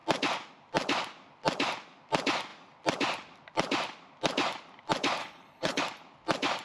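FN 509 9mm pistol fired twelve times in a steady string, roughly three shots every two seconds, each shot sharp and followed by a short echo.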